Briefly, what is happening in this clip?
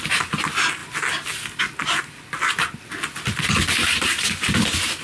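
Welsh corgi panting and making dog noises while play-fighting with a cat, over a busy patter of scuffling paws and small knocks.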